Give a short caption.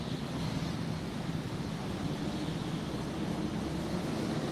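Go-kart engines running steadily as karts lap an indoor track, a continuous loud din with a low hum.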